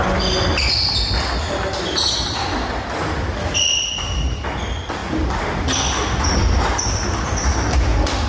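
Table tennis balls knocking on tables and bats in irregular rallies, each hit a short ringing click, some hits close together.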